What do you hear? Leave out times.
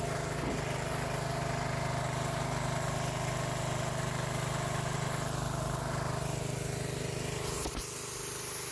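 Track-watering rig's water pump and engine running steadily with an even, noisy hum, while the hiss of spraying water comes and goes.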